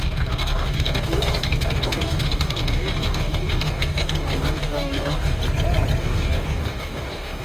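Two men talking at a distance over a steady low rumble, which eases off near the end.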